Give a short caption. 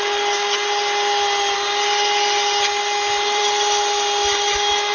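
King Craft handheld rotary tool spinning a wire brush against a steel chassis, scrubbing rust off the edges of punched holes: a steady motor whine over the scratchy rasp of the wire bristles on metal.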